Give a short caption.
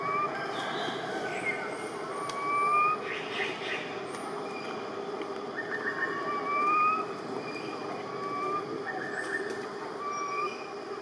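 Forest ambience.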